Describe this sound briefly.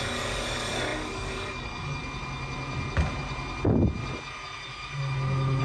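CNC wood lathe turning a wooden spindle: the machine's motors give a steady whine over the rush of the cutter shaving the spinning blank.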